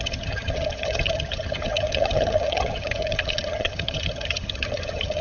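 Underwater sound over a coral reef, recorded by a submerged camera: a muffled watery wash with a steady hum and many faint, scattered clicks.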